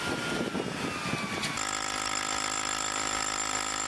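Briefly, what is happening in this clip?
Rotary hammer drill boring into stone paving.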